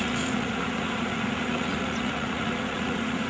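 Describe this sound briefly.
A steady machine hum, even and unchanging, over a constant hiss.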